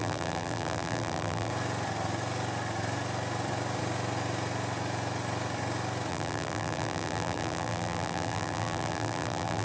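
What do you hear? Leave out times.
Briggs & Stratton 875-series overhead-valve engine on a Troy-Bilt pressure washer running steadily at an even speed, smooth and pretty quiet, now that its varnished carburetor has been cleaned.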